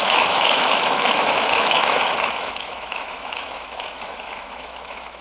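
Audience applauding, starting loud and growing steadily fainter until it fades out just before the end.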